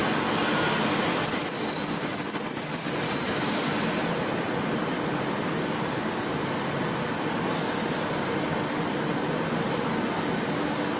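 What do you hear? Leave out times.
São Paulo Metro Line 1 train pulling into the station.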